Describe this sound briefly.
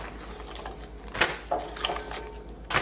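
Crisp Lotus Biscoff cookies being set into a cut-glass bowl and handled from a plastic zip-top bag: irregular light clicks and clatters.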